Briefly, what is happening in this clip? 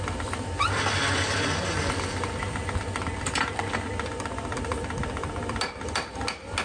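Hammer tapping a steel hub clamped in a lathe chuck to seat it in the jaws.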